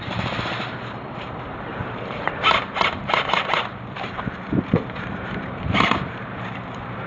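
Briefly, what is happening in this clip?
Airsoft guns firing single shots, each a sharp crack.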